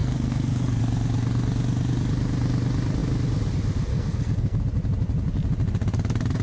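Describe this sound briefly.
Quad (ATV) engine running under load, its pitch rising and falling with the throttle as it wades through muddy water, over a steady wash of splashing.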